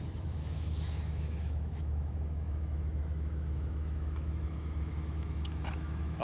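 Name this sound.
soft top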